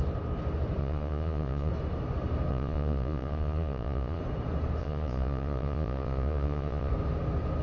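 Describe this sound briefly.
Volvo B7TL double-decker bus heard from inside the lower deck: its six-cylinder diesel engine runs with a steady low rumble while the radiator cooling fan gives a constant high whine over it.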